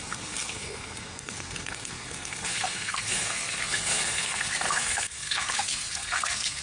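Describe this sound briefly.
Snails cooking in a wicker basket over an open wood fire.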